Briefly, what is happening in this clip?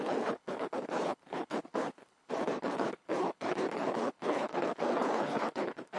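Ocean surf breaking on the shore: a steady, continuous wash of waves with no single crash standing out.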